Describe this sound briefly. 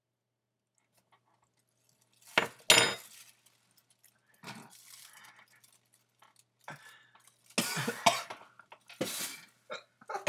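A person coughing hard and repeatedly, the cough of someone who has taken a spoonful of ground cinnamon in the cinnamon challenge.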